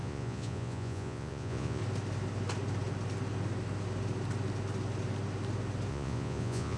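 Steady low hum of running refrigeration equipment, with a few faint clicks.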